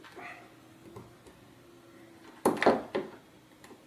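Small plastic robot parts, a servo and tweezers being handled while a bolt and nut are fitted: a few faint clicks, then one louder clatter nearly three seconds in.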